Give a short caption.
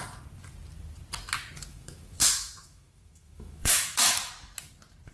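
Slime squeezed and pulled apart by hand, giving irregular sharp pops and crackles as trapped air bursts, a few of them longer and louder.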